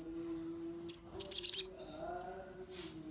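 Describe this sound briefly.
Sogon sunbird singing.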